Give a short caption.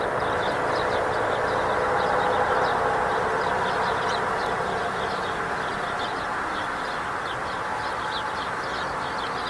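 Boeing 767-200ER's twin turbofan engines at takeoff power through the takeoff roll and lift-off.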